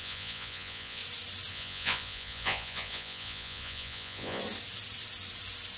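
Beef rib pieces and sliced white onion sizzling steadily in a frying pan. Two sharp clicks come about one and a half and two and a half seconds in.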